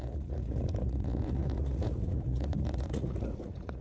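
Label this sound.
wind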